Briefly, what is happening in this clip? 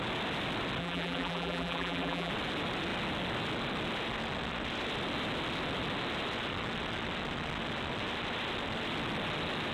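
Loud, steady rush of airflow and propeller noise picked up by a camera riding on a ParkZone T-28 Trojan electric RC plane in flight, with a faint steady hum underneath.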